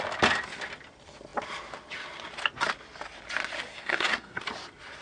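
Paper instruction booklet being handled and lifted from a cardboard model-kit box: irregular rustling swishes with a few sharp clicks and knocks, the sharpest about half a second in.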